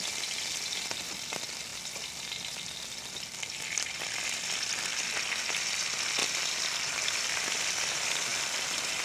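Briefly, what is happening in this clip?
Pork belly sizzling on a griddle pan over a wood fire, a steady high hiss of frying fat.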